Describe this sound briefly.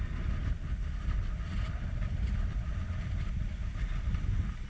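Strong wind buffeting the camera microphone.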